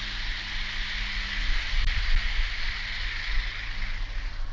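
OO gauge model train running past on the garden track, a steady hiss of wheels on rail that fades near the end, over the steady drone of a lawnmower engine. A low buffeting rumble swells about two seconds in.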